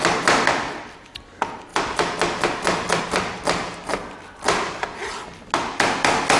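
Chef's knife slicing a red onion on a plastic cutting board: quick runs of knife strokes knocking on the board, about four to five a second, broken by short pauses.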